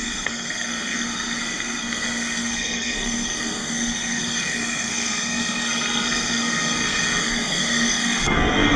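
Underwater sound picked up by a submerged camera: a steady hum of several fixed tones over faint water noise. Near the end it changes abruptly to a louder, low rumbling with a few thumps.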